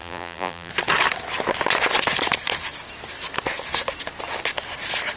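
Dry fallen leaves and mulch crackling and crunching underfoot in uneven clusters of sharp crackles, starting about half a second in, loudest in the first half and thinning out near the end.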